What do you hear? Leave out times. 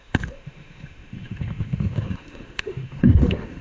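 Water sloshing and gurgling in a creek, with a few sharp knocks.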